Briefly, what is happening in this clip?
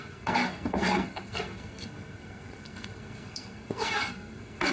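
A knife blade scraping across a wooden chopping board and knocking against a stainless steel bowl as chopped vegetables are pushed into the bowl.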